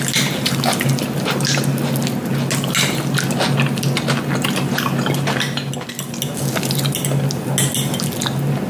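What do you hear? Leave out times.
A metal fork and spoon clink and scrape against a plate while someone eats, with scattered short clicks.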